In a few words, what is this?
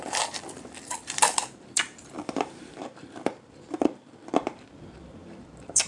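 ice chewing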